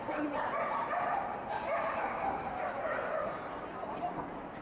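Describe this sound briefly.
A dog barking and yipping again and again.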